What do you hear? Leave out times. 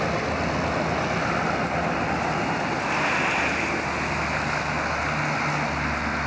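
Diesel engine of a loaded log truck running under load as it comes closer, getting louder.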